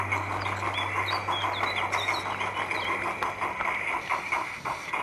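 Garden-railway model locomotive and its train running along the track, heard from the wagon behind: a quick, even, rhythmic beat over a faint steady whine. A few bird chirps sound in the first few seconds.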